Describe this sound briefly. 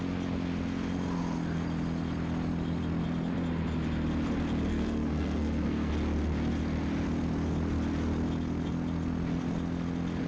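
Briggs & Stratton LO206 single-cylinder four-stroke kart engine at racing speed, heard close up from on board the kart. Its pitch rises and falls repeatedly as the kart speeds up and slows for corners.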